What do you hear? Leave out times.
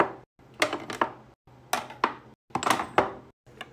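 Skincare jars and dropper bottles set down one after another into clear plastic organizer bins.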